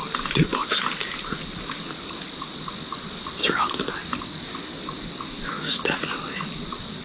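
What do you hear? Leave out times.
A person whispering close to the microphone, with small clicks and rustles of handling, over a steady high-pitched insect chorus.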